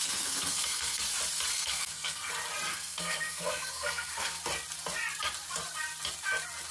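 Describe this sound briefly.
Cooked rice sizzling in a hot frying pan as it is tipped in and stirred, with metal utensils clicking and scraping against the pan.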